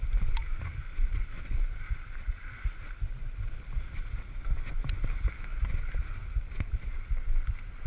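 Wind buffeting a camera microphone on a descending Specialized mountain bike, over the steady rolling noise of its tyres on dirt singletrack. A few sharp knocks and rattles come through as the bike jolts over bumps.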